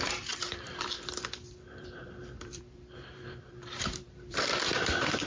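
Plastic ration-pack packets crinkling and rustling as they are handled, in scattered crackles early on that turn louder and denser over the last second and a half.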